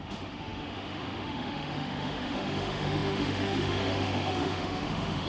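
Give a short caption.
Road traffic on a city street: cars, vans and trucks running and driving past.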